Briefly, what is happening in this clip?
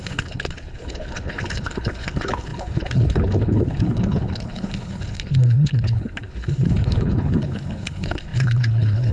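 Scuba diver breathing through a regulator, heard underwater.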